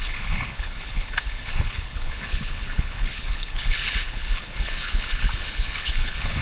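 Footsteps through tall dry grass, the stalks swishing against legs, with dull thuds of the steps.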